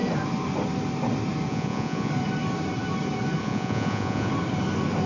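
Interior of a moving Dutch intercity train: a steady rumble of the carriage running on the rails, with a faint steady whine above it.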